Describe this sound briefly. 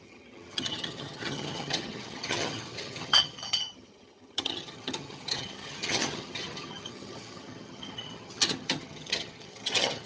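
Bottle-return machine taking glass beer bottles: its motor hums steadily as each bottle is drawn in, with many glass clinks and clacks, and a few brief pauses between bottles.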